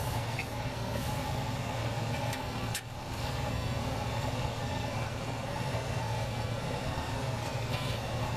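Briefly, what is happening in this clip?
Portable electric fan running with a steady low hum, with a few light knocks as copper refrigerant tubing is handled and fitted.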